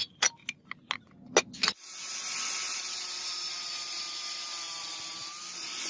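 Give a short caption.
A steel hammer tapping a pin punch in quick runs of sharp metal strikes, driving the rivets out of a rusted cleaver's wooden handle.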